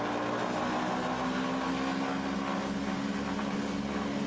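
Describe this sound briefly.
Douglas DC-3 Dakota's twin radial piston engines and propellers at take-off power, heard from inside the flight deck: a loud, steady engine noise.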